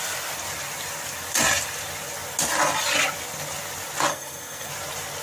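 Potato snacks deep-frying in oil in a kadai, a steady sizzle. A slotted metal spatula knocks against the pan three times, with a short scrape after the second knock.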